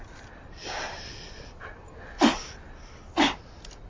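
Heavy, strained breathing of men wrestling: a hissing breath about a second in, then two short, sharp, forceful exhalations about a second apart, the loudest sounds here.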